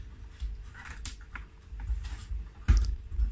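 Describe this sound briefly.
Irregular light scraping, rustling and soft clicks of small balsa-wood parts being handled and pressed into place by hand, with a few low bumps against the work surface.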